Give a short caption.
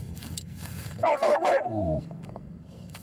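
Saint Bernard vocalizing.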